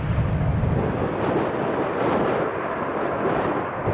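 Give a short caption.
MiG-21 LanceR C fighter's Tumansky R-13 turbojet running at full power and on afterburner for a take-off run: a loud, steady jet noise.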